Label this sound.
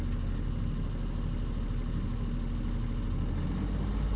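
boat engine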